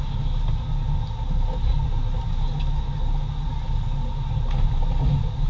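Steady low rumble aboard a small boat at sea, the wind and boat noise carried by the camera's microphone, with a few faint ticks.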